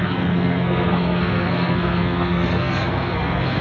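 Steady low engine hum over a wash of noise, level throughout.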